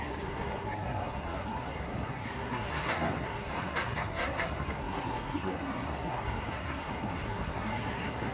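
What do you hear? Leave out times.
Electric commuter train running along the line, heard from inside its front cab: a steady rumble of wheels on rail.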